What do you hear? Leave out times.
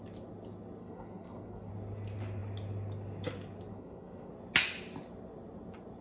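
Fingers peeling and breaking the shells of boiled seafood.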